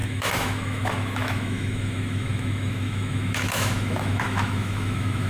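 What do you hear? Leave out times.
Plastic audio cassette cases clacking as they are picked up and laid onto a stack on a wooden surface.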